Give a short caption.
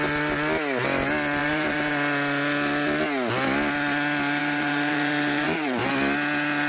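Stihl chainsaw at full throttle cutting lengthwise along a log.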